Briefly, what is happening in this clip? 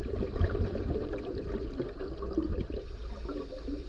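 Scuba diver breathing through a regulator: exhaled bubbles rush out in irregular spells.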